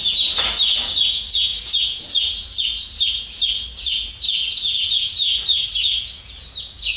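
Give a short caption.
A brood of country (native) chicken chicks peeping.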